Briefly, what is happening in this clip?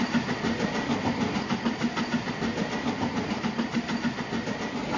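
Narrow-gauge steam locomotive pulling away with heavy exhaust chuffs.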